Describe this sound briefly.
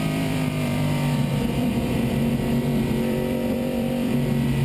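A carbureted race car's engine heard from inside the cockpit under hard running.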